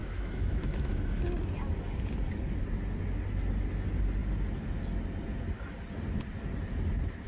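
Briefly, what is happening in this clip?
Mitsubishi vehicle heard from inside the cabin while driving slowly on a sandy dirt track: a steady low engine and tyre rumble with scattered small knocks and rattles.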